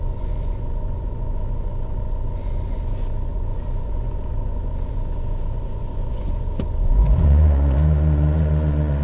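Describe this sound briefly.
Renault Laguna's 2-litre diesel engine running at idle.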